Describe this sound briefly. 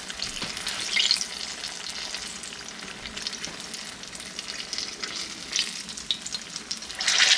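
Hand pies frying in hot grease in a skillet, a steady crackling sizzle.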